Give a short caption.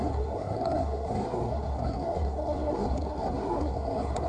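Riding noise picked up by a bicycle-mounted rear-facing camera: wind rushing over the microphone and road rumble through the frame, steady.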